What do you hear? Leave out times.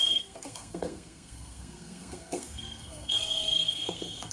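Urad dal bondas deep-frying in hot oil in a kadai: a steady sizzle of bubbling oil with scattered crackles and pops.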